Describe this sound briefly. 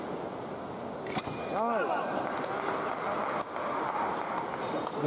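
A men's foil bout in a large hall, with steady crowd and hall noise.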